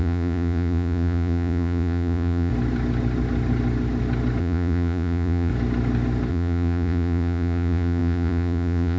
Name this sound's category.
Sound effects > Other mechanisms, engines, machines